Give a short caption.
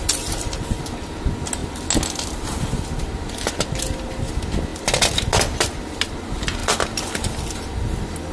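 Scattered sharp clicks and clacks of an HP LaserJet 4515/M4555 fuser assembly's plastic frame and small metal parts being handled and knocked against a tile floor during disassembly, coming in small clusters.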